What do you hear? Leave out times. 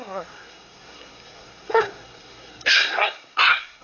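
Chiweenie puppy barking.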